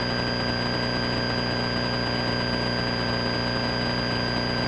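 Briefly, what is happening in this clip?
Steady drone of a light airplane's engine and propeller in level flight, with thin steady high tones running over it.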